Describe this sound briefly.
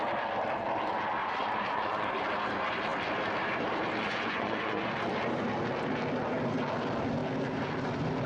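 Military helicopter flying over the airfield, a loud steady drone of rotor and turbine engines.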